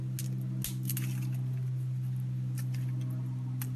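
A steel knife struck against a fire-starting stone to throw sparks onto char cloth: a few sharp clicks, the loudest just under a second in, over a steady low hum.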